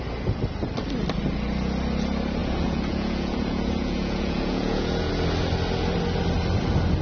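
Motor vehicle engine running under road and wind rumble, its pitch climbing gradually as it accelerates.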